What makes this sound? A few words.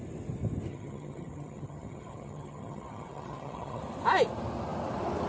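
shout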